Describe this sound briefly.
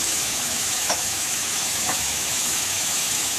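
Potato strips deep-frying in hot oil in a pan: a steady sizzle with a few small pops scattered through.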